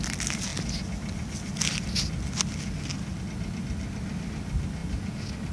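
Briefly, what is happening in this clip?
A steady low rumble.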